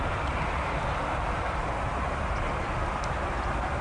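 Airbus A320 jet engines at taxi power: a steady, even rush with a low rumble underneath, unchanging as the airliner rolls along the taxiway.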